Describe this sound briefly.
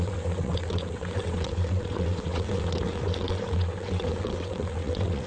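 Mountain bike rolling fast over a dirt trail: a steady low rumble of wind and tyre noise on an action-camera microphone.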